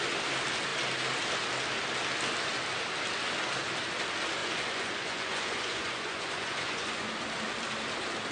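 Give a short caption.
Frateschi HO-scale model freight trains rolling along the track: a steady hiss and rattle of small metal wheels on the rails, with a faint low hum that comes and goes.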